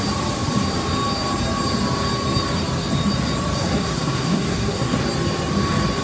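Steady mechanical hum of shop background noise, with a faint constant high whine running through it.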